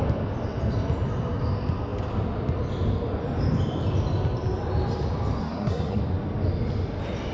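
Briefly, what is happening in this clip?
Basketball game in a gym: the ball bouncing on the court over a steady din of play.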